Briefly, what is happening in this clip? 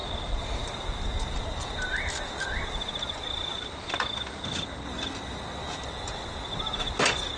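A kitchen knife knocking a few times on a plastic cutting board as garlic cloves are peeled and sliced.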